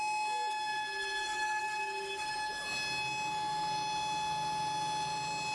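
High-speed VFD milling spindle spinning at 52,000 RPM, a steady high-pitched whine, over the gritty hiss of a fine endmill cutting copper-clad FR4 circuit board. The depth of cut may be a little too deep.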